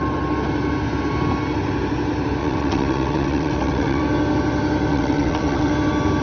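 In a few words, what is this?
garbage truck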